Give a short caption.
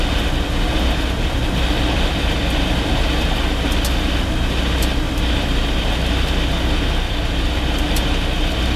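Light aircraft's propeller engine running at low power with a steady low drone, heard from inside the cockpit while the plane rolls out and taxis after landing.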